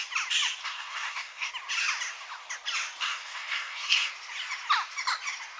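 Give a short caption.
Jackdaws calling: a steady, irregular stream of many short, sharp calls overlapping one another.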